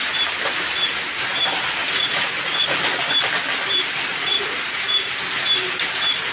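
Loose dry tea leaves pouring from a crinkling plastic packet into a thermos flask: rustling and crackling, thickest in the middle, over a steady hiss. A short high chirp repeats about twice a second, and a low call comes and goes.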